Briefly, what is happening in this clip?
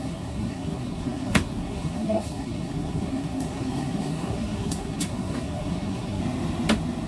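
Broccoli in oyster sauce sizzling in a wok over a steady hum, with scattered crackles.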